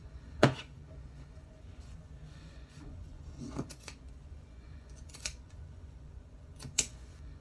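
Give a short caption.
Scissors cutting through layered fabric scraps to trim the edges of a pieced quilt block.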